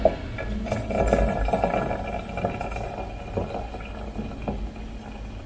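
Hot water pouring from a gooseneck kettle into a glass teapot over loose dried herbs, a steady splashing trickle with a few small clinks that grows quieter toward the end.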